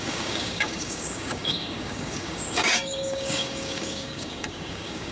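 Birds chirping against a steady outdoor hiss, with a few knocks and clatters of long-handled tools being lifted out of a tractor cab; the loudest knock comes a little after two and a half seconds in, followed by a brief steady tone.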